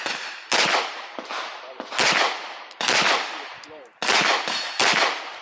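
Walther PDP Fullsize pistol firing single shots about a second apart, five in all, each trailing off with echo.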